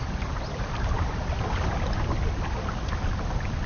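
Wind rumbling on the microphone over open river water, with many small scattered splashes and ticks of water lapping.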